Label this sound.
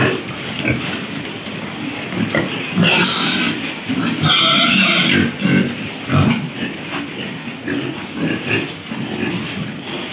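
pig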